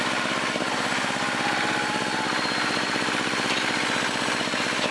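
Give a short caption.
Tractor engine running steadily while pulling a trailer, heard from the driver's seat.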